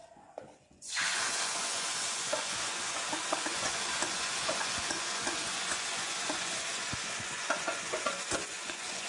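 Wet moong dal paste frying in hot oil in an iron wok: a loud, steady sizzle that starts suddenly about a second in, as the water in the paste boils off. A spoon clicks and scrapes as it stirs the paste out of the bowl into the oil.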